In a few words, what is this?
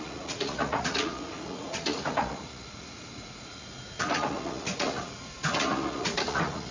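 boring mill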